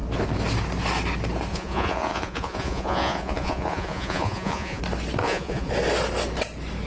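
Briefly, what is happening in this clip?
A small cardboard box being handled and opened: the tuck flap scraping and pulling free, cardboard rubbing and tapping on the table, and crinkling of the plastic wrap around the potted plant inside. The sounds come as an irregular run of scrapes, rustles and clicks over a steady low hum.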